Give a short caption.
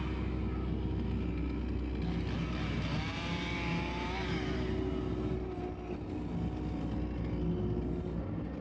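Case skid steer's diesel engine running steadily under hydraulic load, heard from inside the cab while the log grapple is worked.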